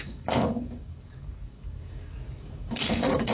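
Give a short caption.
Silver bangle bracelets clinking and jingling together as the arm moves, with paper and card being handled, in a few short bursts.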